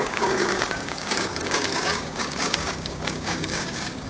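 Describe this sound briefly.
Bicycle tyres crunching over a gravel track as cyclists ride past, a dense, irregular crackle of small clicks.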